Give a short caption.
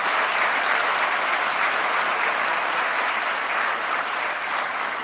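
Audience applauding.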